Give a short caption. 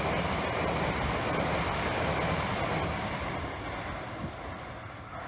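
Electric suburban passenger train passing close by on the rails.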